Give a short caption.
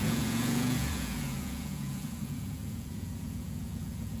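Turbocharged GM LS V8 running on its newly installed twin-pump fuel system.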